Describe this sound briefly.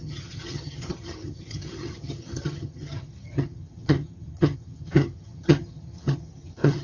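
Wooden spoon knocking and scraping against a nonstick pan while stirring a thickening, bubbling biko mixture of coconut milk and brown sugar.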